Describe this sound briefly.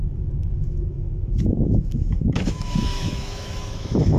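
A car driving, with a steady low road rumble.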